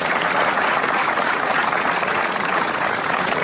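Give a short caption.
Audience applauding, starting at once and keeping up a steady level.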